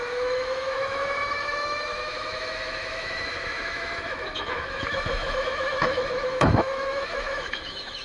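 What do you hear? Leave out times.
Electric go-kart motor whining at speed, its pitch rising as the kart accelerates down each straight and falling away into the corners, over and over.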